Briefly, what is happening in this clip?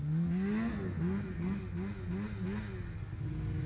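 Snowmobile engine running under way at a mostly steady pitch, rising and falling a few times as the throttle changes.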